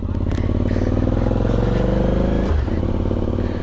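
Suzuki V-Strom 1050XT's V-twin engine pulling away from a standstill, its pitch rising as it accelerates, then dropping suddenly after nearly three seconds as it shifts up a gear before pulling on.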